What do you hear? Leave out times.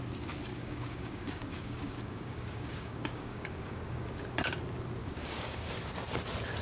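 Footsteps crunching through dry leaf litter while small birds chirp.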